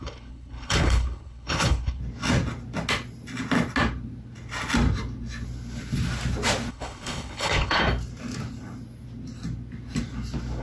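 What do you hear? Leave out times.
Hand wood chisel paring and scraping wood out of a cavity in a bass guitar body, working across the grain: irregular clicks, cracks and scrapes.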